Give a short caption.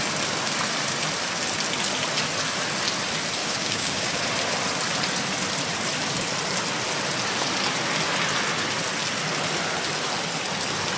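Steady heavy rain falling and splashing on wet ground and puddles, with runoff spilling off a roof edge that has no gutter.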